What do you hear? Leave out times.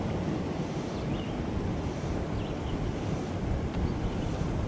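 Wind buffeting the microphone in uneven gusts over the steady rush of river current.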